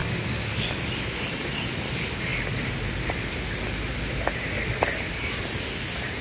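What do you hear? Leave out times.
Insects droning steadily at one high pitch in tropical trees, with faint scattered bird chirps and a few soft clicks.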